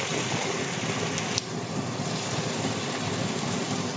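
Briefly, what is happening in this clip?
Chopped onion, tomato and green chili frying in oil in a non-stick wok: a steady sizzle, with a spatula stirring through it and a few light knocks against the pan.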